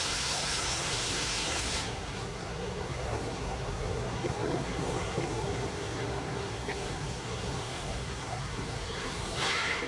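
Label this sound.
steam locomotive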